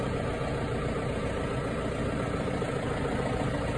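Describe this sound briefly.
Tractor engine running steadily at an even, low speed, heard close from the operator's seat while the tractor creeps forward carrying a round bale on its front loader.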